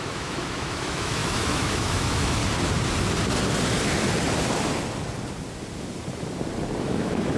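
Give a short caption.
Ocean surf.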